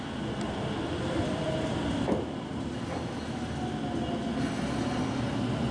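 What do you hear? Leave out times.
Tokyo Metro 05 series subway train pulling into a platform and slowing to a stop, with a steady rumble of wheels and running gear and faint whines gliding in pitch.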